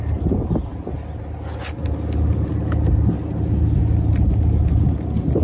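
An engine's low, steady drone that grows louder over a few seconds and then eases off, with a single sharp click about one and a half seconds in.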